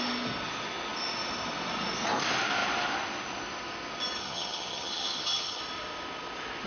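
Glazed-tile roll forming machine running as the formed sheet metal feeds out. One loud metallic bang with a short ring comes about two seconds in, and a few lighter clinks follow in the middle.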